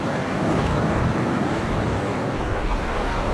Waves and tides, Sound of the waves
Zoom H6+ Rode NT4